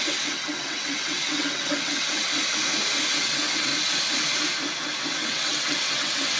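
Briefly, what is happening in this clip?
MakerBot 3D printer running mid-print: a steady fan hiss with a quick, rhythmic whirring from the stepper motors as the print head shuttles back and forth.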